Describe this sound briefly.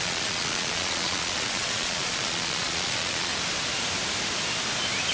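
Forest ambience: a steady, even rushing noise with small birds chirping and trilling over it, the birds mostly in the first two-thirds.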